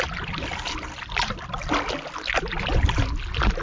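Canoe paddle strokes in the water, a splash of the blade about once a second.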